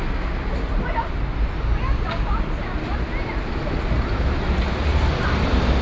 Walking beside the road, The sound of the crowd on the street, Traffic Sound, Unloading sound, Binaural recording, Zoom H6+ Soundman OKM II
Huangpu, Shanghai, China, 3 December 2013, ~18:00